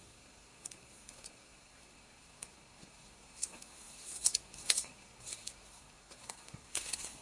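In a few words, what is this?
plastic sheet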